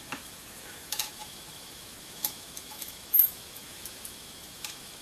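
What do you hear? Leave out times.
Small metal parts and a tool on a lever-action rifle's receiver clicking and tapping at uneven intervals as a pin and screw are worked into place. The clicks are faint and irregular.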